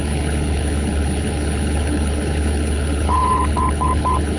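Cessna 172's engine and propeller drone steadily through the cabin. From about three seconds in, the Brecon VOR's Morse code identifier beeps in a single high tone: a dash and three dots (the B of BCN), then the dash that opens the C.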